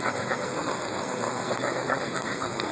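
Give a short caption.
A dog panting faintly and steadily.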